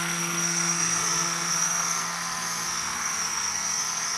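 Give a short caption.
Thunder Tiger AH-1 Cobra radio-controlled scale model helicopter.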